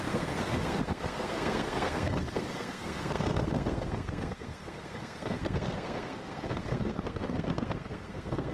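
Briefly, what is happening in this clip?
Riding noise from a moving motorbike: the bike's engine and road noise mixed with wind buffeting the microphone, unsteady and gusty in level.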